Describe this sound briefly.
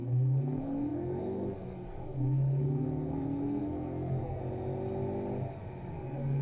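2013 Ford Focus ST's turbocharged 2.0 EcoBoost four-cylinder, breathing through an MRT Eco-Flow axle-back exhaust and heard from inside the cabin with the Sound Symposer off. It accelerates through the gears.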